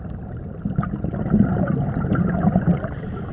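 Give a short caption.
Scuba diver breathing through a regulator underwater.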